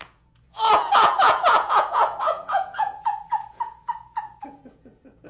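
A single sharp neck crack from a chiropractic neck adjustment, then a woman's loud, high-pitched burst of laughter: about four or five pulses a second, slowing and falling in pitch over about four seconds.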